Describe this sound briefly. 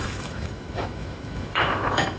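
Ceramic bowls and a plate being picked up and set down on a glass-ceramic hob.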